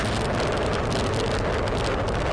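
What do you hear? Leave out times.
Loud, steady wind rush buffeting the microphone of a camera mounted on a racing bicycle at speed, with frequent irregular clicks and rattles over the concrete.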